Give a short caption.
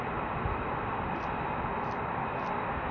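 Steady jet engine noise from a formation of taxiing F-22 Raptors, their twin Pratt & Whitney F119 turbofans at low taxi power.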